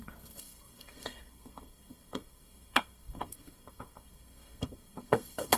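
Scattered light clicks and taps of small metal tools and a Miwa JN lock cylinder being handled during disassembly. They come irregularly, with a sharper click about three seconds in and a quick run of clicks near the end.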